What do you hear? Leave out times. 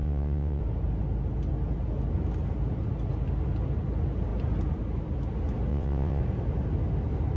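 Cab noise of a Mercedes-Benz Actros semi-truck cruising on a motorway: a steady low engine drone mixed with road and tyre rumble.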